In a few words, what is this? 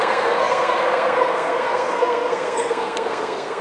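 train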